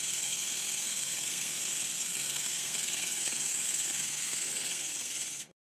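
Small Weir-type shuttle-valve steam feed pump test-running on compressed air, giving a steady hiss of exhausting air as it runs smoothly. The sound cuts off suddenly near the end.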